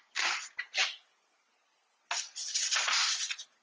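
A person sniffing sharply through the nose, close up: a few quick sniffs at first, then a longer run of sniffs about two seconds in, smelling perfume on a paper test card.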